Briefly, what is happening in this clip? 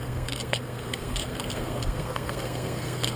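Bracken fronds rustling and crackling as someone pushes through dense ferns on foot, in a few short bursts.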